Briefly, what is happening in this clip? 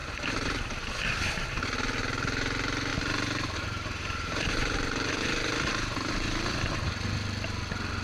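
KTM 450 dirt bike's single-cylinder four-stroke engine under way on a rough track, its revs rising and falling as the throttle is worked. Occasional knocks come through from the bike over the rough ground.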